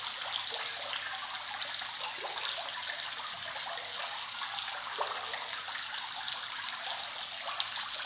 Paris, rue de la villette, fontaine d'intérieur - 36-42 rue de la villette, Paris, fontaine d'intérieur
France, Paris, Fontain, water, hall
Paris, France